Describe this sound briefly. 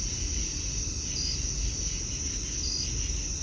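Crickets trilling steadily, high-pitched.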